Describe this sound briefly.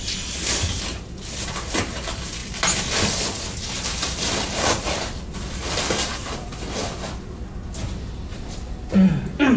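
Scattered clinks and knocks of metal parts and tools being handled.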